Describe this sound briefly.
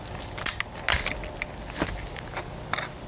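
Sharp, irregular clicks, taps and scrapes of pliers, tweezers and gloved fingers on a rusted model car's metal body and plastic interior parts as it is being taken apart.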